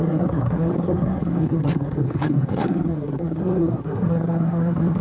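Rally car engine heard from inside the cabin, running at steady revs at speed on a fast stretch of the stage. Three sharp knocks about one and a half to two and a half seconds in.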